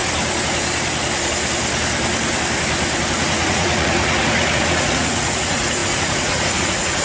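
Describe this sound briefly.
Vertical band sawmill ripping lengthwise through a teak log: a steady machine drone under the even hiss of the blade cutting the wood.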